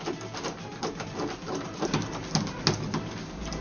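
Screwdriver working the screws of a doorknob loose, with irregular small metallic clicks and scrapes.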